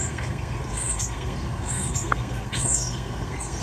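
Small songbird chirping faintly: short high notes, each falling in pitch, repeated about once a second.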